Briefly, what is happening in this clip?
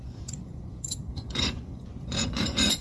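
Metal parts of a cutless-bearing puller being fitted onto its threaded rod by hand.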